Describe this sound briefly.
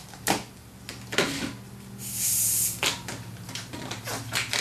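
A latex 260 twisting balloon being handled, with scattered rubbery squeaks and clicks.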